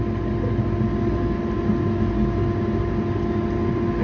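Steady motor hum with a low rumble from the kitchen, even and unchanging, the kind a running extractor or room fan makes.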